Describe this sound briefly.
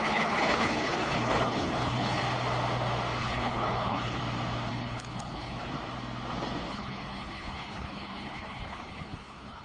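KRDE diesel-electric multiple unit (the KCJB feeder train) passing close by, its diesel engines droning under the steady noise of its wheels on the rails.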